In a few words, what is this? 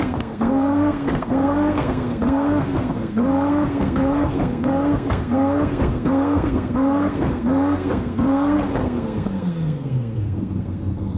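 car exhaust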